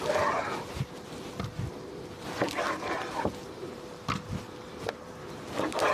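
Large knife cutting raw beef tripe on a wooden cutting board: several sharp knocks of the blade striking the board, with softer wet scraping and rustling in between as the tripe is cut and moved.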